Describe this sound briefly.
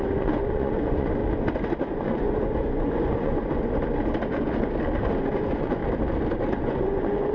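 Razor electric go-kart driving on concrete.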